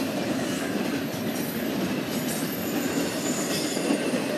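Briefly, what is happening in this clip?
Double-stack intermodal well cars rolling past on the rails: a steady rumble of steel wheels on track with frequent clicks and clatter from the wheel sets.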